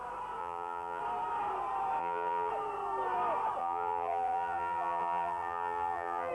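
A crowd of many voices shouting and cheering together at once, some cries held long, in celebration of a championship win.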